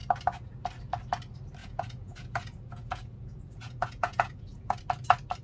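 A quick, irregular run of sharp taps from a small painting tool dabbed against watercolour paper, stamping texture into the painting's foreground.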